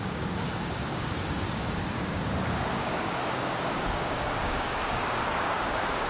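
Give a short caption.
Boeing 737 jet engines at full takeoff thrust as the airliner lifts off and climbs away.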